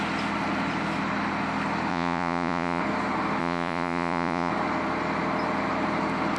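A motor vehicle's engine idling steadily, its low hum unchanging, over a constant hiss.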